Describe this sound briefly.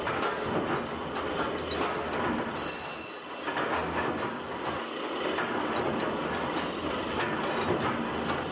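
Workshop machinery running with a steady, dense clatter of many small knocks.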